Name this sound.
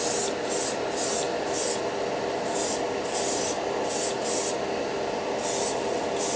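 airbrush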